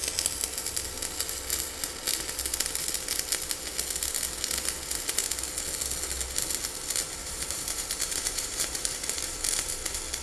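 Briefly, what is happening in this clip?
Stick (MMA) welding arc from an ESAB OK 46 rutile-cellulose electrode burning at 60 amps.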